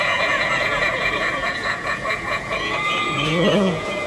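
Steady indoor shop hum, and near the end a short voice-like sound whose pitch wavers up and down.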